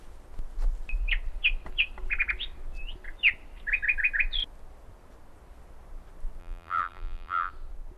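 Woodland birds: a songbird sings a quick string of high chirping notes for the first few seconds, then a crow caws twice near the end. Faint footsteps on a dirt path run underneath.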